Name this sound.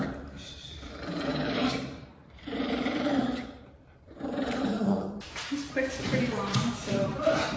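dog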